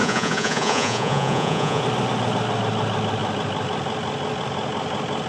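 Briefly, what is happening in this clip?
Ford 7.3-litre V8 diesel being cold-started below freezing after its glow plugs have been cycled: a few light clicks as the key is worked.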